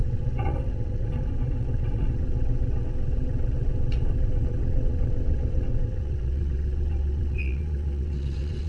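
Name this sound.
truck engine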